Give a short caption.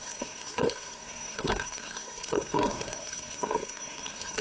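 Underwater sound picked up by a submerged camera.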